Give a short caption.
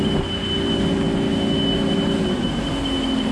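A 20-foot Wellcraft center console boat's engine running steadily under way, with wind and water noise.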